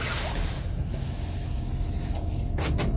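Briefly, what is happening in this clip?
GMC Savana van's engine idling low and steady, heard from inside the cab.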